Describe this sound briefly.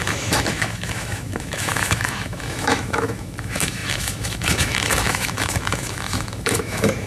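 Clear plastic binder pockets and polymer banknotes crinkling and rustling as cash and placeholder cards are slid in and out.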